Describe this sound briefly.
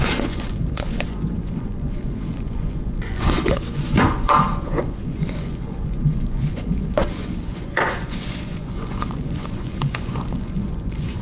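Scattered clicks and knocks of containers and utensils against a plastic mixing bowl as eggs, spices and chopped onion are added.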